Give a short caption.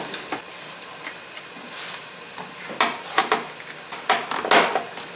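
Irregular small clicks and taps of a Phillips screwdriver working the screws of a plastic door armrest.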